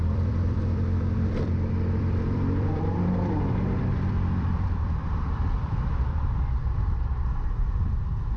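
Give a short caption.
Onboard engine and road sound of a vehicle in city traffic: a steady low engine rumble while stopped.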